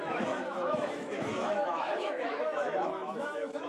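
Many students talking at once in a classroom: a steady, overlapping chatter of voices with no single speaker standing out.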